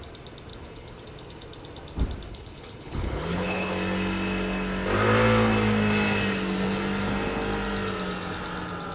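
A sharp thump, then about a second later a vehicle engine starts up close by and runs steadily. Its pitch and loudness rise briefly in a short rev, then ease back towards the end.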